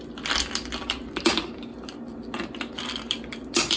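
Ice cubes set one by one into the cooling bowl on top of a homemade stovetop rose-water still, clicking and knocking against it. The two sharpest knocks come about one and a half seconds in and near the end, over a steady low hum.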